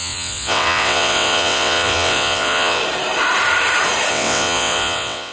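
Handheld steam cleaner blasting a hissing jet of steam, mostly air rather than water, over and into a motorcycle helmet. The hiss swells twice and cuts off suddenly near the end.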